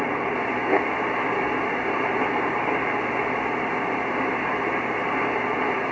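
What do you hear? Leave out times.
Kenwood TS-950SDX HF transceiver receiving an idle upper-sideband aeronautical channel: a steady hiss of shortwave static, cut off above the voice range by the receiver's narrow filter.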